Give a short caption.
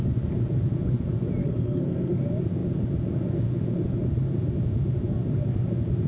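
Steady low outdoor rumble, even and unbroken, with no distinct calls or knocks standing out.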